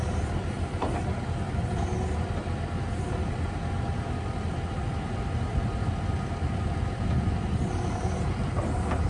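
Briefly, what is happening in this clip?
The diesel engine of a Terex TLB840R backhoe loader running steadily while the backhoe arm is worked.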